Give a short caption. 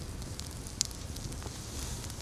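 Small teepee-style wood campfire crackling.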